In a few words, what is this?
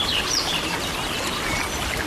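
creek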